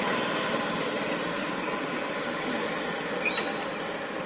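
Steady outdoor background noise with no clear single source, and two faint short high chirps, one about three and a half seconds in and another about a second later.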